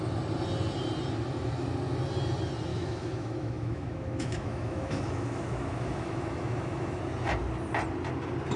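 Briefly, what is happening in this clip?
Diesel engine of a Sumitomo SH350LHD-6 excavator running steadily at idle, a deep even hum.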